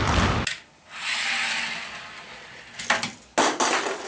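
A burst of noise that cuts off sharply just after the start, then a small toy car's motor whirring across a tabletop for about two seconds, followed by a few sharp clicks and a knock near the end.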